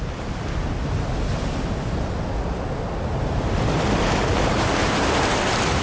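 Sea surf washing onto a pebble shore. A wave swells and breaks about five and a half seconds in, then falls back.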